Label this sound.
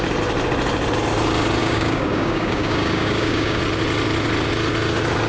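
motorcycle engine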